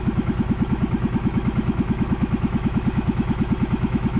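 A small motorized outrigger boat's engine running steadily with a rapid, even beat.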